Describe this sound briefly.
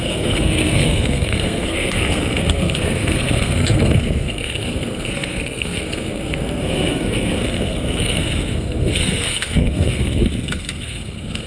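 Wind rumbling on a helmet-mounted GoPro HD camera, mixed with tyre and trail noise from a full-suspension mountain bike, a 2003 Intense Tracer, riding a dirt singletrack.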